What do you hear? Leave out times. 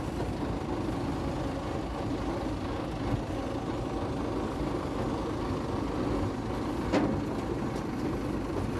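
David Brown tractor's diesel engine running steadily on the road.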